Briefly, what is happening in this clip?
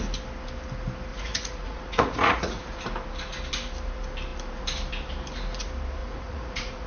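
Amber polyimide (Kapton) tape pulled from its roll, cut with a utility knife and pressed onto a phone circuit board: scattered light clicks and taps.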